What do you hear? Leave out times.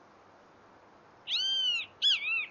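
Great kiskadee (bem-te-vi, Pitangus sulphuratus) calling.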